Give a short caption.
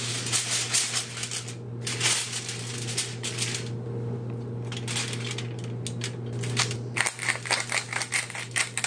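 Aluminium foil crinkling and rustling in spells with short pauses as it is folded and worked around a trout, over a steady low hum.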